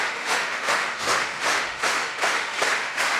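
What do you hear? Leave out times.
Concert audience applauding.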